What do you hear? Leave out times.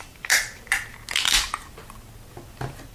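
Wet cat food packaging being handled and opened.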